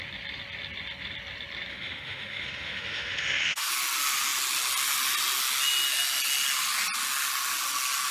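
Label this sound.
toy train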